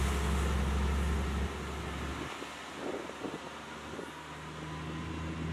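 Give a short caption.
Volvo R100 rigid dump truck's big diesel engine running as the truck drives by on a gravel road.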